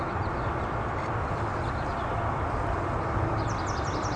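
Outdoor ambience: a steady low hum and hiss, with a quick run of small high bird chirps near the end.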